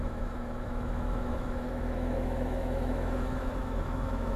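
Adventure motorcycle engine running at a steady low speed while riding, with low wind rumble on the helmet-camera microphone.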